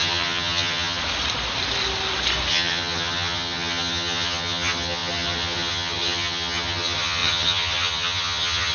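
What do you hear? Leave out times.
Steady rain falling on wet stone paving, a continuous even hiss, with faint voices of passers-by.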